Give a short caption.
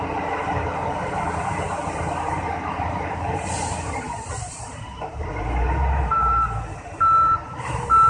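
SDLG wheel loader's diesel engine running and revving at times.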